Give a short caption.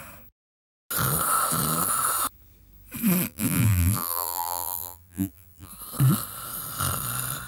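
A sleeping man snoring.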